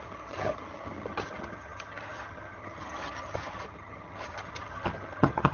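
Soft rustling and light clicks of paper being handled on a craft table, with a few sharper clicks near the end.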